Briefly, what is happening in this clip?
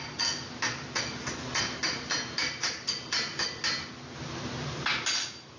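Hammer striking a steel tube clamped in a bench vise: one blow.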